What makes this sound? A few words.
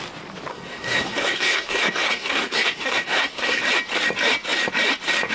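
bow saw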